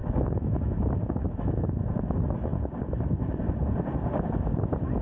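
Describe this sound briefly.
Steady running noise of the Cholan Superfast Express passenger train under way, with wind buffeting the microphone.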